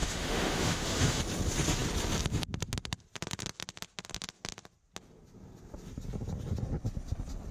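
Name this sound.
firework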